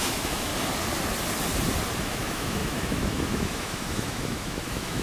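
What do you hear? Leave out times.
Rough surf breaking and washing up a sandy beach in a continuous roar, with wind buffeting the microphone.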